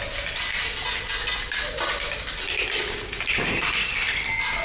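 A spatula scraping and clinking inside a bottle as oyster-mushroom grain spawn is dug out and dropped into a container: irregular small clicks, taps and scrapes.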